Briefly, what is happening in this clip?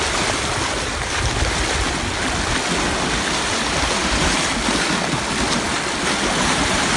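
Small sea waves lapping and washing over rocks at the water's edge, a steady splashing hiss.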